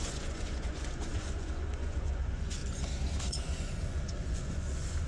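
Intercity coach's diesel engine giving a steady low rumble, with a few faint clicks over it.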